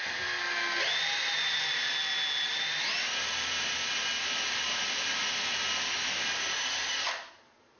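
Power drill boring upward into the plaster above a window, with metal behind the plaster. The motor whine steps up in pitch twice and stops abruptly about a second before the end.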